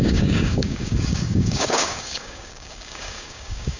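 Rustling and handling noise as the camera is moved close to the ground, with a sharp click just under a second in and a short knock about two seconds in, then it settles to a quiet outdoor background.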